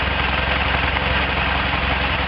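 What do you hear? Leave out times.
BMW R1200GS Adventure's boxer-twin engine idling steadily. It runs first through the standard exhaust.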